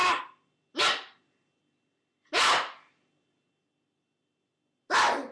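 A child's voice giving four short, loud shouts, each cut off sharply and separated by silence.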